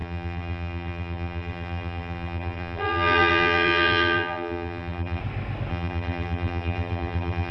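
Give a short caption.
Two Alco streamliner diesel locomotives running as they approach, with a steady low throb.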